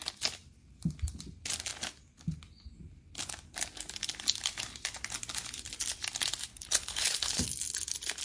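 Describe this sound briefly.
Cardboard snack boxes handled and opened, and foil packets of Tricks potato chips crinkling and rustling as they are taken out and fanned in the hands, with sharp clicks and crackles throughout.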